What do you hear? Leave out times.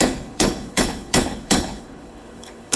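16-ounce ball-peen hammer striking a scrap of aluminum held against a door hinge pin, driving the pin back into the rebuilt hinge. A light tap.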